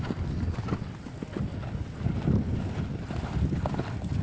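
Hoofbeats of horses moving close by on a dirt arena: a continual run of dull thuds.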